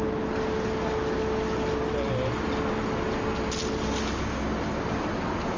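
Car ferry's engines running steadily: a low rumble with a constant hum over it. A brief sharp sound comes about three and a half seconds in.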